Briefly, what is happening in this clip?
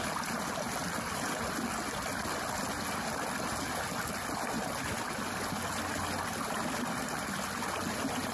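Small shallow stream flowing steadily over a low step of rocks into a pebble-bottomed pool, a continuous splashing and trickling of running water.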